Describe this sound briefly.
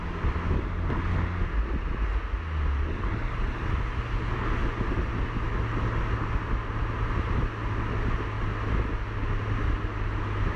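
Exhaust of an Alfa Romeo MiTo 1.4 turbo petrol four-cylinder, remapped from 120 to 159 hp, heard at the twin tailpipes while driving.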